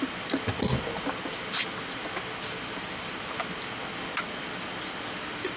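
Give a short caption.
A few light clicks and knocks from a mesh watch-parts cleaning basket and its plastic holder being handled and fitted into a watch-cleaning machine.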